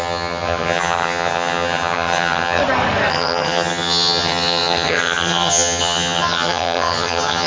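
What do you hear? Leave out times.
Basketball game in a large indoor sports hall.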